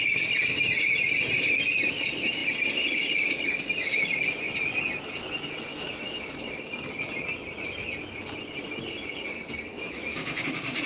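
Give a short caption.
OO-gauge model GWR 16XX pannier tank with a LokSound 5 DCC sound decoder, playing steam locomotive running sounds through its onboard speaker, together with the model's running noise.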